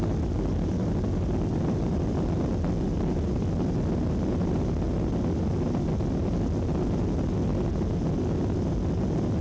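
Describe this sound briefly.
Boeing 737-800 jet engines at takeoff thrust, heard inside the passenger cabin: a loud, steady rumble through the takeoff roll, liftoff and initial climb.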